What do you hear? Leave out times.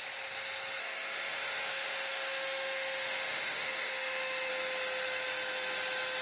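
Handheld trim router with a custom roundover bit running at full speed, a steady high whine, as it rounds over the fiberglass edge of a cockpit coaming.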